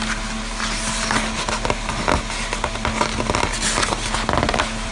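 Pages of a large glossy picture book being turned by hand: paper rustling and crinkling with scattered small clicks, and a quick run of clicks about four and a half seconds in.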